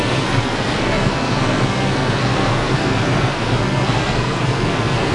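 Subway train running beside the platform: a loud, steady rumble with a low hum underneath.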